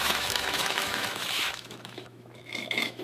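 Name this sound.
paper wrapper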